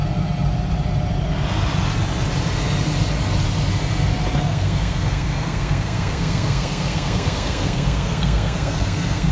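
Airflow noise in the cockpit of an ASK 21 glider in flight: a steady low rumble, with a hiss that grows louder about one and a half seconds in and holds.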